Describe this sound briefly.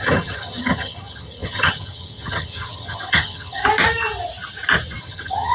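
Fabric scissors cutting suit cloth on a table: a series of separate snips at irregular intervals.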